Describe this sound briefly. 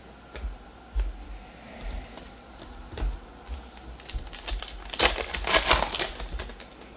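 A trading-card pack wrapper crinkling as it is torn open.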